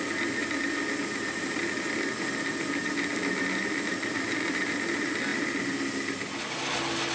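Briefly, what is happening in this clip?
Metal lathe running while a boring bar cuts inside the weld-built-up bore of a steel part.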